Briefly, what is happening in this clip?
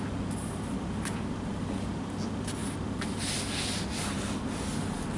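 Linen hand-sewing thread rubbing and rustling as it is drawn and twisted through the fingers.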